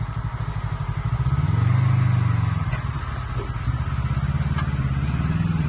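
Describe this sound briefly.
Kawasaki Teryx KRX 1000 side-by-side's parallel-twin engine running at low revs under load as it crawls through a deep rut.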